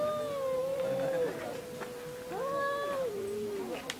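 Domestic cat yowling: one long, drawn-out caterwaul that rises again in pitch about two and a half seconds in and then slides down near the end. It is the warning call of a standoff between two rival cats, said to be fighting over a female.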